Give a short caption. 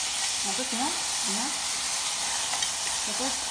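Rice and soy sauce sizzling in hot olive oil in an aluminium pot over a gas flame: a steady frying hiss as the rice toasts brown.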